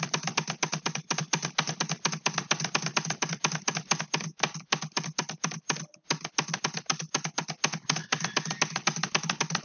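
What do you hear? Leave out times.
Fast, continuous typing on a computer keyboard.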